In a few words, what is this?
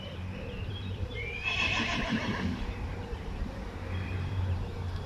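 horse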